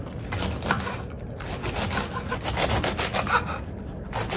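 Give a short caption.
Knife shredding a red cabbage on a wooden cutting board.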